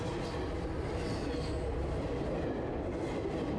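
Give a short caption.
CSX freight train cars rolling directly over a camera lying on the track: a loud, steady rumble and rattle of wheels and undercarriage, with many sharp clacks of wheels over the rails.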